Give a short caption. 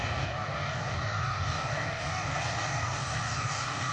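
Boeing 737-800's CFM56 jet engines on landing.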